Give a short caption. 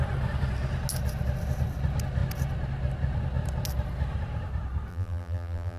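Honda VFR800's V4 engine idling steadily, with a few short sharp clicks over it.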